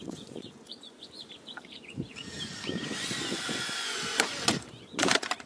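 A few sharp knocks near the end as a cordless drill is set down on wooden boards and lumber is handled. Small birds chirp in the middle.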